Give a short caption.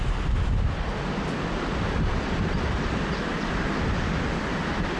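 Wind buffeting a GoPro's microphone in an irregular low rumble, over a steady wash of surf from the nearby beach.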